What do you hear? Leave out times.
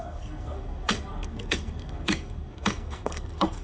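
Small hatchet with a vintage Collins Boy Scout axe head chopping a piece of wood held upright on a chopping block.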